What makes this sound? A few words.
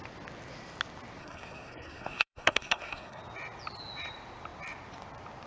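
bird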